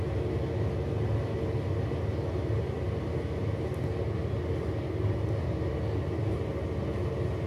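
Steady low mechanical hum with a few faint steady tones in it, unchanging throughout.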